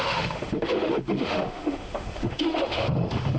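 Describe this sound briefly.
Water splashing and sloshing close beside a small boat, in loud irregular surges.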